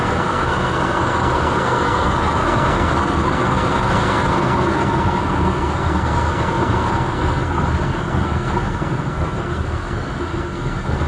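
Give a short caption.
Bajaj Dominar 400's single-cylinder engine running steadily at cruising speed on a highway, under continuous wind and road noise.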